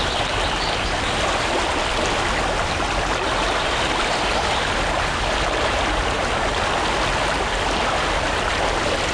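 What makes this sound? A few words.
lake shore water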